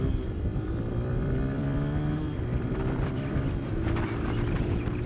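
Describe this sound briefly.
Honda CRF100F dirt bike's small single-cylinder four-stroke engine accelerating through the gears, its pitch rising and dropping back at each upshift.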